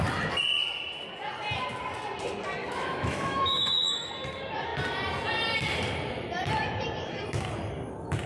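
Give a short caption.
Volleyballs being struck and bouncing on a hardwood gym floor: repeated sharp knocks that echo around a large hall, mixed with the voices of players and spectators calling out.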